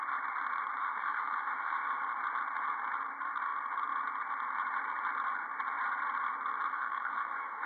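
Vacuum cleaner motor running steadily at high speed with a CD bolted to its shaft. The CD wobbles on slightly loosened bolts, setting the rig vibrating.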